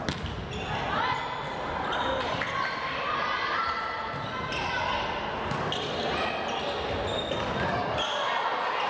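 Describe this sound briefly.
Volleyball match in a large sports hall: players and supporters shouting and cheering, with the ball striking hands and floor. Everything echoes around the hall.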